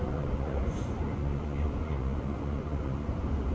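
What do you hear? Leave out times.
Metro train's steady low rumble while it stands at the platform.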